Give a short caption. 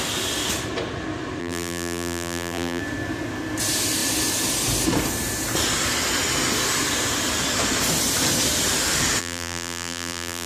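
Automatic high-frequency PVC welding machine cycling, with a steady mechanical running noise and a faint high whine.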